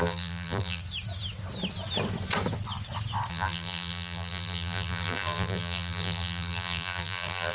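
Chickens clucking faintly in the background, with a single sharp knock about two and a half seconds in. Near the end a hand saw starts cutting through a cassava stem in quick, even strokes.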